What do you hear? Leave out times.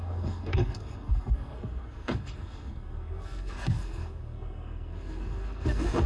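Low steady rumble inside a car cabin, with a handful of sharp clicks and knocks from someone shifting on the back seat and reaching for the door.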